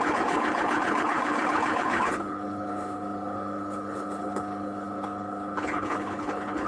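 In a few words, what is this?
sewing machine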